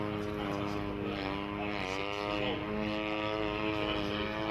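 Radio-control aerobatic model plane's engine and propeller in flight, a steady buzzing note that drops briefly about two seconds in and climbs back up as the throttle is worked through the manoeuvres.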